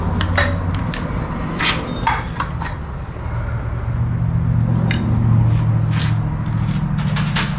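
Scattered metallic clinks and taps of small metal parts and tools being handled and set down, the sharpest about two seconds in, over a steady low hum.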